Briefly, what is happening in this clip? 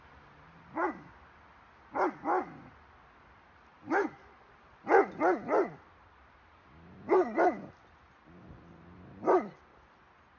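Curly-coated retriever barking in bouts: about a dozen short barks, some single and some in quick pairs and threes.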